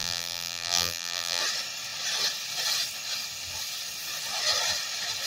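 Frisky Starburst consumer firework fountain burning, its spark spray giving a steady hiss, with a few brief louder surges, about a second in and near the end.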